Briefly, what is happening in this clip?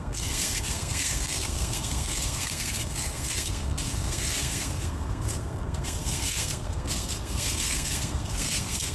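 Cling film being peeled off a raw venison patty.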